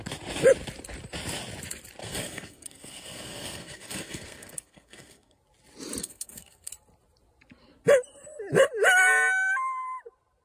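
Coyote barking, once about half a second in and twice more later, then giving a short howl about a second long that steps up in pitch at its end.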